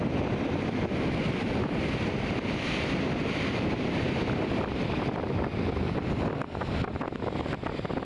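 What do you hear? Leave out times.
Wind buffeting the microphone aboard a cross-Channel ferry under way, over the steady noise of the ship's engines and the sea.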